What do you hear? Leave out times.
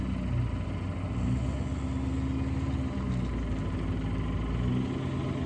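Truck engine running steadily with a low hum, its pitch shifting slightly a few times.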